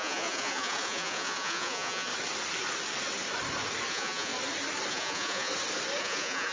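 Steady, loud rush of storm water pouring into the building through the broken plaster ceiling, with no pauses.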